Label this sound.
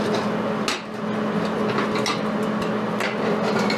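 metal tools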